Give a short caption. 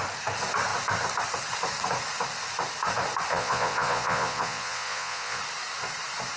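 Raw ground beef and turkey sizzling in a hot stainless steel skillet as a wooden spoon stirs and breaks it up, with frequent short scrapes and taps of the spoon against the pan.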